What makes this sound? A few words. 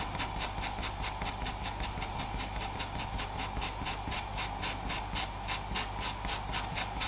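pastel pencil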